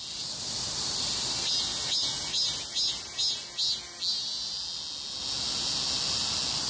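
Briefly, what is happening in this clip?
Cicadas singing.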